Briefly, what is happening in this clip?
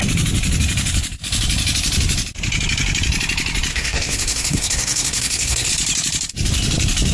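Diesel irrigation pump engine running steadily.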